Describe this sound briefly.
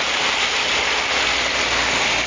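Heavy typhoon rain pelting a wet asphalt road and the runoff flowing across it, a steady dense hiss of drops.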